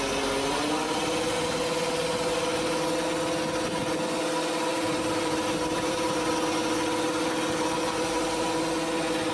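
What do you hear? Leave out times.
A fishing boat's motor running steadily with an even hum.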